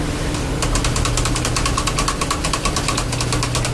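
Someone chewing a crisp bite of apple: a fast run of small crunching cracks, about ten a second, lasting about three seconds over a steady low hum.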